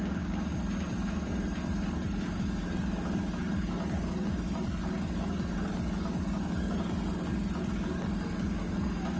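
Front-loading washing machine running with its drum spinning: a steady low mechanical hum with rumble beneath, unchanged throughout.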